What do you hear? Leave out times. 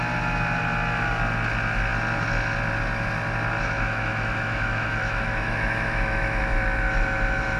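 Yamato 102 two-stroke racing outboard on a small hydroplane running at a steady, even pitch.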